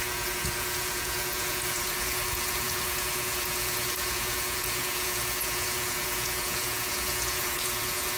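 Chicharon sisig on a hot cast-iron sizzling plate, sizzling steadily and quietly with a few faint pops, over a steady low hum.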